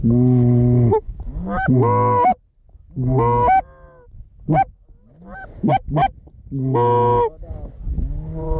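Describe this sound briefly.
Goose honking.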